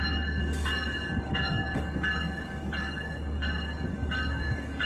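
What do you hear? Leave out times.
LIRR diesel push-pull commuter train, a C3 bilevel cab car leading and a DE30AC locomotive at the rear, pulling into the station and stopping.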